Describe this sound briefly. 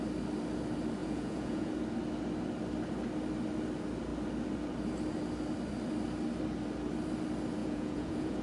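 JCB backhoe loader's diesel engine running at steady revs with an even, unchanging hum while the machine digs.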